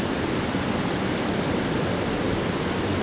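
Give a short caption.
Steady rushing of a high, fast-flowing creek running over rocks and boulders in white-water rapids.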